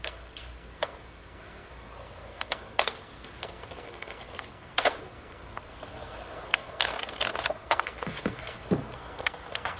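Skateboard sounds from a skate video playing through a laptop speaker: scattered sharp clacks of the board, getting busier with a rolling rush and a few heavier knocks from about six to nine seconds in.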